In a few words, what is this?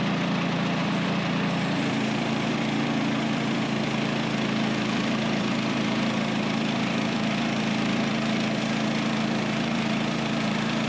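sawmill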